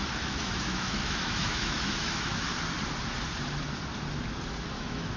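Steady hiss of wet snow falling on a wet city street, with a low, uneven rumble of traffic underneath.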